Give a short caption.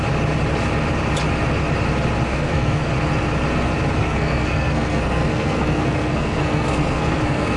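John Deere 8100 tractor's six-cylinder diesel engine running steadily under way, heard from inside the cab: an even drone with a faint steady whine above it.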